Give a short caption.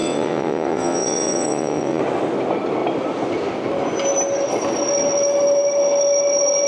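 Vintage Rotterdam tram running away along its track, a steady rumble of steel wheels on rail.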